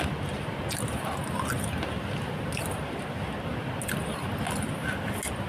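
A person chewing soft idli with sambar, close to the microphone, with wet mouth clicks and smacks about once a second at irregular intervals.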